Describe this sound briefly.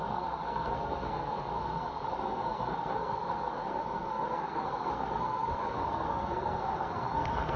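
16 mm scale live-steam model train running on its track with a steady hiss.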